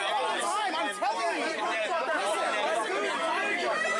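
Several people talking at once, their voices overlapping so that no single speaker stands out.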